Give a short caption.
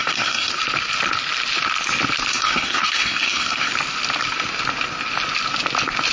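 Mountain bike ridden along a dirt forest trail, with tyre noise on the ground and constant irregular rattling and clicking from the bike as it runs over the bumps.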